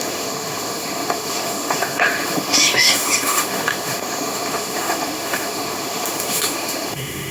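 Metal fork scraping roasted spaghetti squash strands out of the shell into a glass bowl: soft scraping and rustling as the strands fall, with a sharp clink of the fork on the glass a little past one and a half seconds in and a lighter one near the end.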